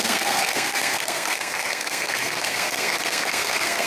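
Audience of schoolchildren and adults applauding, a dense, even clapping that holds steady.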